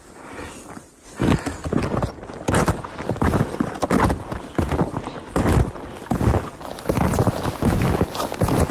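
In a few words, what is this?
footsteps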